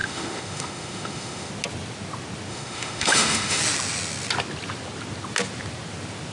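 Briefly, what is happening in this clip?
Small handling noises from a fishing kayak.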